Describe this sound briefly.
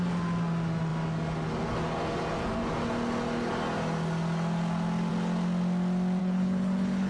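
Alfa Romeo GTV engine running under load, heard from inside the cabin.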